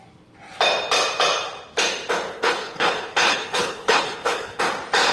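Spatula scraping and slapping on a stone slab as two-part epoxy adhesive is mixed and spread, in quick even strokes about three a second. The strokes start about half a second in and fade near the end.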